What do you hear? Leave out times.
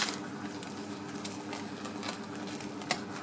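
Whipped cream being squeezed out of a piping bag.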